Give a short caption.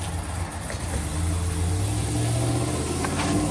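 Chevrolet Silverado pickup's engine revving hard as it pulls away.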